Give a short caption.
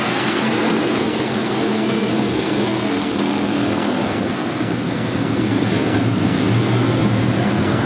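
Engines of a pack of dirt-track stock cars running together at once, a loud steady engine sound with several pitches overlapping.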